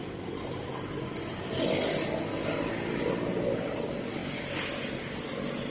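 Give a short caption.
Ferry's engine droning steadily while underway, over a hiss of wind and water rushing past.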